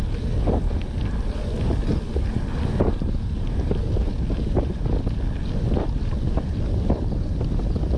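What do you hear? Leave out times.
Wind buffeting the microphone of a mountain bike rider's action camera while riding at speed, with scattered short clicks and knocks from the bike.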